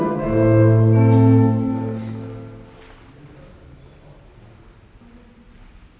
stade, st.cosmae kirche - barockorgel, september 2010 (binaural recording)